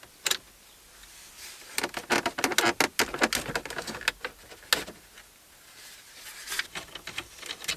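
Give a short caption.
Irregular clicks, knocks and scrapes of plastic dashboard trim and instrument-cluster parts of a Volkswagen Touareg being pried and worked loose by hand with plastic trim tools and a screwdriver.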